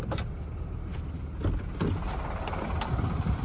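Engine of a Ram 5500 dump truck running with a steady low rumble as it drives, heard from inside the cab. A few short knocks break in around one and a half seconds in and again near the end.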